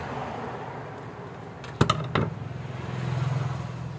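Two sharp clicks of a thin metal rod and small reel-handle parts knocking on a hard tabletop about two seconds in, a fraction of a second apart, over a steady low hum.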